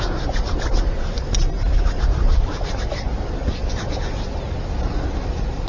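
Fingers rubbing and scratching soil off a freshly dug old coin: a run of faint scrapes, with one sharp click near the end.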